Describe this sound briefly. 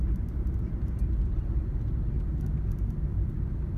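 Car driving in town traffic, heard from inside the cabin: a steady low rumble of engine and tyres.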